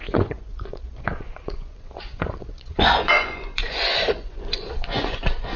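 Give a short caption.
Close-miked chewing and crunching of food: a continual run of crisp bites and mouth clicks.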